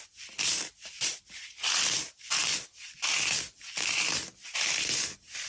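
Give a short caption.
Dry floral foam crunching and crumbling as hands squeeze and break it apart: a run of crisp, crackly crunches, one squeeze after another, with short gaps between them.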